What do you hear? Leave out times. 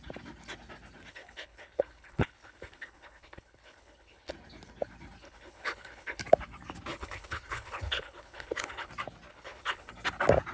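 A puppy panting.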